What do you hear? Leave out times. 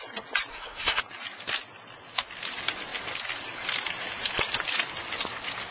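Rifle drill: sharp slaps and clicks of gloved hands striking and handling drill rifles. They come in quick clusters.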